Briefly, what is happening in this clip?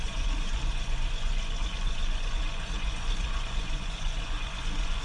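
Cessna 185 floatplane's six-cylinder piston engine and propeller running steadily while it taxis on the water, with a broad hiss of water rushing off the floats.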